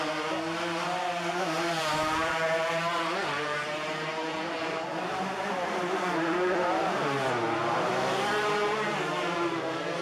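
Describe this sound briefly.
Racing motorcycle engines revving hard as several bikes ride past, their pitch rising and falling over and over as the riders shift and throttle.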